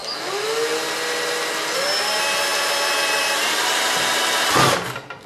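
Cordless drill boring a pilot hole through a rifle stock. The motor speeds up over the first second, then runs steadily. It stops about five seconds in, just after a brief louder burst.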